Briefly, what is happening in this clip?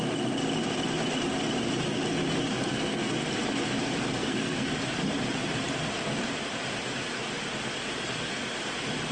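Centre lathe running with the workpiece turning in its chuck: a steady mechanical hum and rush.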